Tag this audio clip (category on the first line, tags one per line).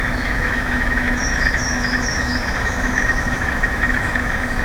Soundscapes > Nature
Dendrophone
raspberry-pi
alice-holt-forest
sound-installation
phenological-recording
artistic-intervention
natural-soundscape
weather-data
field-recording
nature
data-to-sound
soundscape
modified-soundscape